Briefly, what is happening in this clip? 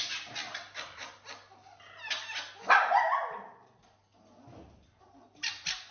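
A scuffle between caique parrots and a fennec fox at a feeder: loud, harsh screeches and yips come in several bursts. The loudest.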